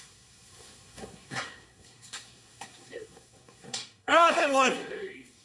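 A thrown playing card smacks sharply into something about three and a half seconds in. A loud vocal exclamation follows straight away and lasts about a second.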